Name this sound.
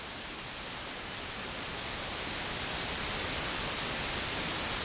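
static noise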